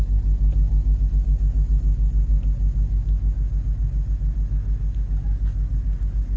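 A steady low rumble pulsing quickly and evenly, about eight times a second, with a few faint clicks over it.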